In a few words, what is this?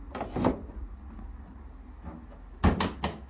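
tumble dryer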